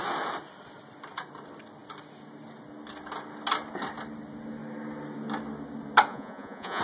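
Metal lid clamps of a concrete air-content pressure meter being latched down onto the bucket: a series of sharp metallic clicks and clacks, the sharpest about five and a half seconds in.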